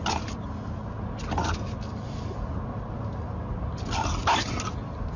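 Steady road and wind noise inside a moving car, with four short sharp sounds over it: one about a third of a second in, one at about one and a half seconds, and two close together near the end.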